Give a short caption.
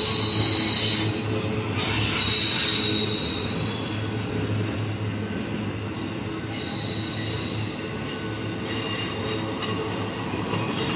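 A freight train of double-stack container well cars rolling past. There is a steady low rumble of wheels on rail, with thin, high-pitched metallic squealing from the cars.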